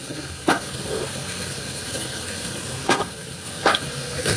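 Plastic bucket being handled and hauled up out of a hand-dug well: a few sharp knocks and clatters, one about half a second in and several more in the last two seconds, with faint water sloshing between them.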